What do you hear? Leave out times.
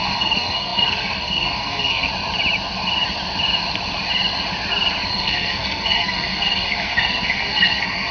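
Rural field ambience: insects trilling steadily in a pulsing rhythm.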